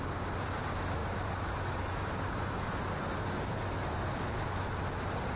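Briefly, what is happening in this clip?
Light aircraft in flight (Zenith STOL 750): a steady engine and propeller drone under the loud, even rush of airflow over a camera mounted outside on the wing.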